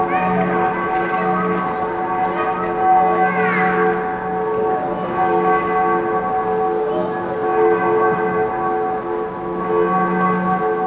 Cathedral, Przemyśl, Poland - (71 BI) Christmas bells
Bells on the evening of first Christmas day.
Recorded with Soundman OKM on Sony PCM D-100
województwo podkarpackie, Polska, 25 December 2016